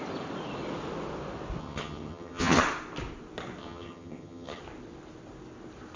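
Footsteps on a wooden floor and handling noise from a hand-held camera in a small quiet room, with one louder knock a little over two seconds in and a few fainter clicks after it.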